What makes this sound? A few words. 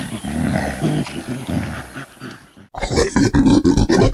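gorilla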